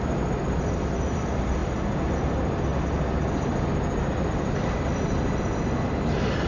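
Steady low rumble of background noise in a large sports hall, with a brief hiss about six seconds in.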